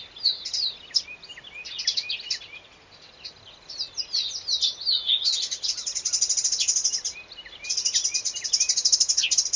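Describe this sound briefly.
Songbirds singing, with several overlapping.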